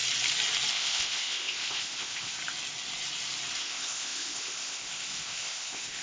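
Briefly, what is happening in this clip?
Finely chopped onions hitting hot oil with curry leaves in a kadhai.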